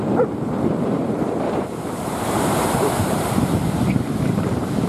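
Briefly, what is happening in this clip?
Storm surf breaking and rushing up a sandy beach, with strong wind buffeting the microphone.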